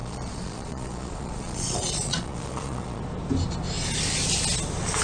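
Pencil scratching along a wooden block as a straight line is drawn, in two soft strokes, the second longer, over a steady low background hum.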